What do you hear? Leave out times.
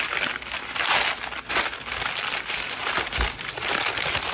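Packing paper crinkling and rustling as a wrapped item is unwrapped by hand.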